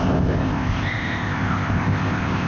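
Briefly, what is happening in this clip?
Distant fireworks salute: many bursts blending into one continuous low rumble, with no single bang standing out.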